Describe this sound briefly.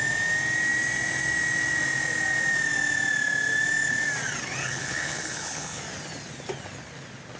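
Corded electric drill running at speed, drilling into a metal frame.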